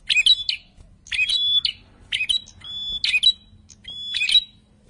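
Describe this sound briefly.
A caged prenjak kepala merah (red-headed prenjak) calling over and over in full 'gacor' form.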